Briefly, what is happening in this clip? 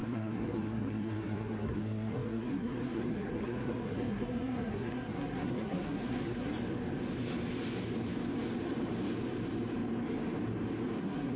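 Sendai Subway Tozai Line 2000 series linear-motor metro train running at speed through a tunnel between stations: a steady rumble of wheels on rail with a low hum.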